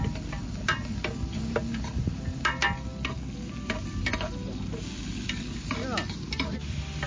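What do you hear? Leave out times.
A utensil stirring food in a cooking pot while it fries, with irregular sharp clinks and scrapes against the pot over a sizzle.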